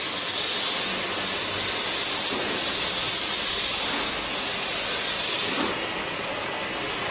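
Steady hissing and whirring from the rain-sensing wiper rig: the 12 V DC wiper motor sweeps the blade while water is poured onto the rain sensor. The hiss eases a little about five and a half seconds in.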